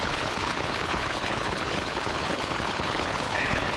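Heavy rain pouring down steadily, an even rush of falling water with no let-up.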